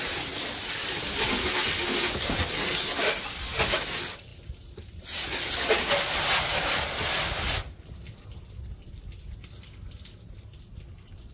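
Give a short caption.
A jet of water spraying against the underside of a pickup truck's raised hood, a steady loud hiss and splatter.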